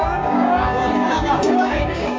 San Pedro La Laguna, Guatemala - Maximon